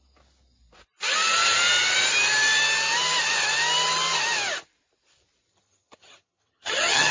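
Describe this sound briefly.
Makita XAU02 36V cordless pole saw's brushless motor and chain running as it cuts an overhead branch, in two runs.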